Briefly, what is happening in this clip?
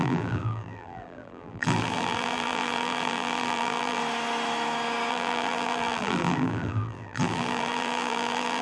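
BLDC drone motor spinning the impeller of a 3D-printed model jet turbine, throttled by joystick.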